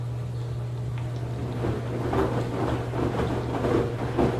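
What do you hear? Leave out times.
Washing machine running a wash: a steady low motor hum.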